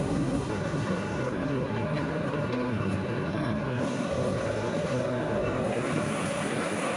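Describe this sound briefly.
16A20F3 CNC lathe running under cut, machining the bore of a metal roller with coolant spraying: a steady dense hiss over a machine hum.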